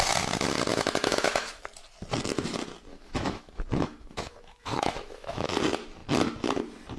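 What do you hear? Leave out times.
Close-miked biting and crunching of a matcha-powder-coated ice block, one bite after another with chewing in between.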